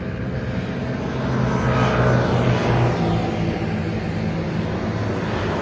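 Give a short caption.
Engine noise of a passing heavy vehicle, with a steady low hum.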